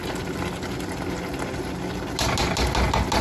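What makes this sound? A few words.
spoon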